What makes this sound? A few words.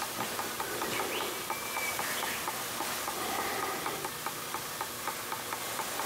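ticking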